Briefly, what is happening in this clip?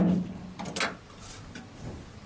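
Metal clanking and rattling from a combine harvester's grain elevator as its paddles and chain are shaken by hand inside the sheet-metal housing, done to check for residual seed. Light scattered knocks come first.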